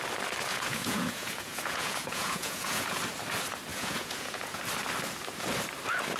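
Rustling and small knocks of gear being handled at a backpack, with boots shifting in snow; a single sharp knock near the end.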